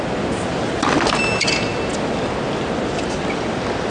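A tennis serve: a sharp crack of racket on ball about a second in, then a brief squeak and a second, quieter knock about half a second later, over the low murmur of a stadium crowd.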